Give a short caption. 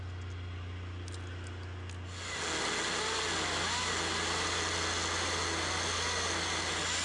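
Husqvarna T542i battery-powered top-handle chainsaw cutting into a poplar trunk.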